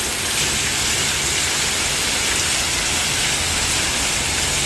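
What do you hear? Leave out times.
Plaza fountain running: water jets splashing and water pouring from the raised central bowl into the surrounding pool, a steady rushing with a low rumble underneath.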